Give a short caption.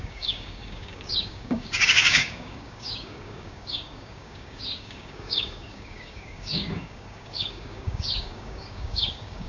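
Harsh, rattling chatter of a Eurasian magpie in four bursts, the alarm call magpies raise at a cat.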